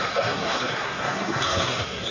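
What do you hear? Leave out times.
A basketball bouncing on a hardwood gym floor, with players and spectators shouting and calling out in a large, echoing hall.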